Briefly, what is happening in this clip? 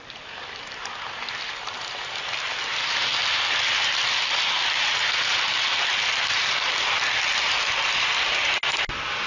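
Model trains running on the layout's track.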